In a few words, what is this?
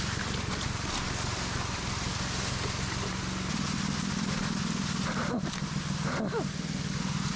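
dirt bike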